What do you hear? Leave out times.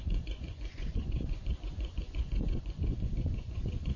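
A working narrow boat's engine running steadily as the boat moves along the canal, with a fast, even beat.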